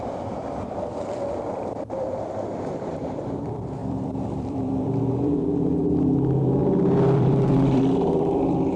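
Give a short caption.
Steady roadside traffic noise with indistinct, muffled voices.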